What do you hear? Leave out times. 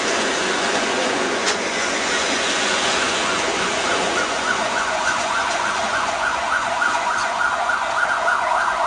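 An EU07-family electric locomotive hauling a passenger train passes close by, its wheels rumbling over the rails as the coaches roll past.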